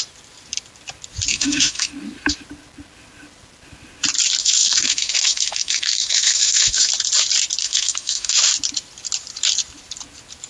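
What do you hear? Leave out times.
Trading card packs being torn open, their foil wrappers tearing and crinkling in bursts.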